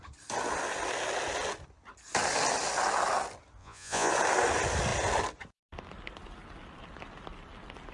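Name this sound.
hose nozzle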